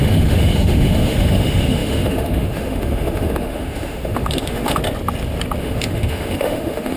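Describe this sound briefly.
Mountain bike rolling over a rocky dirt trail, heard through an action camera.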